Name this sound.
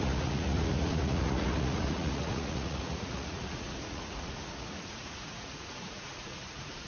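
ocean surf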